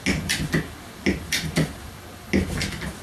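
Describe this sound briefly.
Hydraulic hand crimper being pumped to crimp a lug onto 4/0 welding cable.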